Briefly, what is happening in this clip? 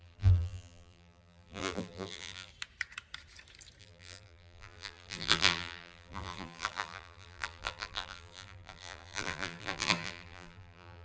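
Irregular clicks, taps and short scrapes of small parts being handled and worked on.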